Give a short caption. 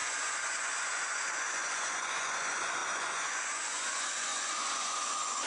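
Dyson DC40 Animal upright bagless vacuum cleaner switched on.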